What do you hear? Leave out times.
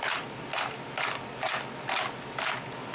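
Sharp clicks and light knocks of hard crab shell pieces and a serving utensil against a plastic container.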